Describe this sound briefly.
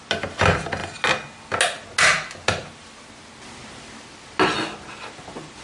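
Detachable non-stick plates of a SOLEMOOD hot sandwich maker being unclipped, lifted out and set down.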